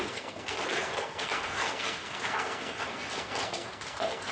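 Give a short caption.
Plastic snack packets crinkling and rustling as they are handled and snacks are picked out of them.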